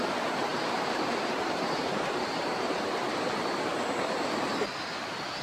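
Steady rush of flowing river water, an even, unbroken hiss with no separate events.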